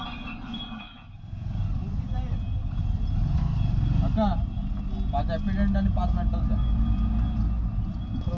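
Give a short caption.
Street noise at a bus depot and market: a vehicle engine running with voices in the background.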